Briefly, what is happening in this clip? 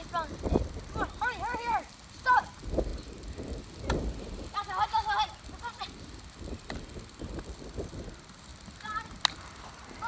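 Children's voices calling out indistinctly across an open field during play, over an uneven low rumble.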